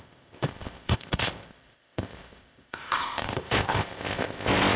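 A bite of hard chalk, dipped in wet clay paste, crunched and chewed close to a clip-on microphone: a few sharp snaps about a second in, then dense crunching from about three seconds on.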